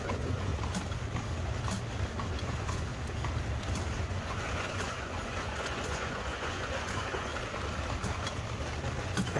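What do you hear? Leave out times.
A horse pulling a covered wagon at a walk: hooves clip-clopping on pavement over the continuous rumble of the wagon's wheels.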